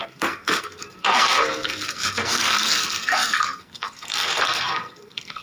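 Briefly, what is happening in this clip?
Coconut milk sloshing in a large aluminium wok as it is stirred with a metal ladle, in irregular strokes with scrapes and light knocks of the ladle on the pan.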